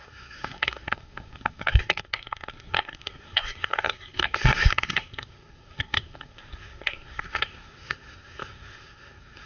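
Rapid clicks, knocks and scraping from a camera strapped to a dog's neck, jostled as the dog moves and noses about. It is busiest in the first half, with a heavy knock about one and a half seconds in and a burst of rustling with a thump about four and a half seconds in, then thins out to scattered clicks.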